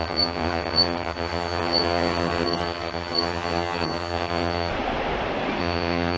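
Wind on the microphone over a steady wash of sea, with a short high peep repeating about once a second.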